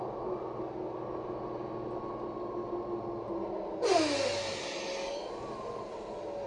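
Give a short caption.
LiAZ 5292.67 city bus heard from inside the passenger cabin while driving: a steady drivetrain whine of several tones over a low engine drone.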